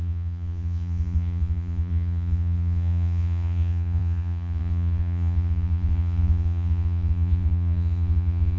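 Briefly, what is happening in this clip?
Low, steady rumble of a car's engine and tyres heard from inside the cabin while driving in city traffic, swelling and easing slightly as it goes.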